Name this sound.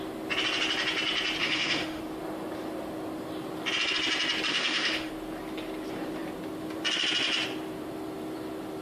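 magpie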